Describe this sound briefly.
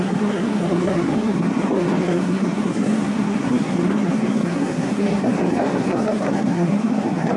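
Diesel engine of heavy construction machinery, led by a crawler excavator, running steadily.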